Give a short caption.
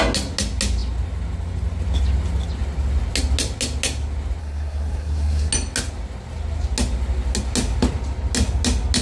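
A metal wrench tapping on a steel hydraulic-cylinder gland to seat a new seal in its bore: sharp, irregular metallic taps, some in quick runs of several, over a steady low hum.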